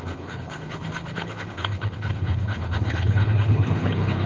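Toothbrush bristles scrubbing a printed circuit board wet with thinner: a quick, uneven scratchy rubbing. Under it a low hum grows louder about halfway through.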